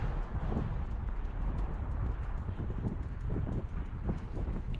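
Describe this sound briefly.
Wind buffeting the camera's microphone, a heavy continuous low rumble that swells and drops, with the camera-holder's footsteps on the pavement as he walks.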